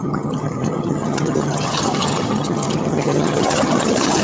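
Water lapping and trickling against shoreline rocks, a steady wash with a few faint clicks.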